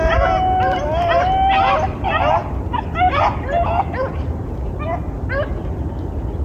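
A pack of beagles baying on a rabbit's trail, several voices overlapping and faint. Long drawn-out bawls come first, then shorter chop barks that thin out and fade near the end.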